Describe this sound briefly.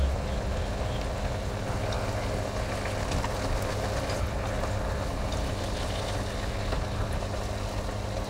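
Steady bubbling and sizzling of pans cooking on the stove.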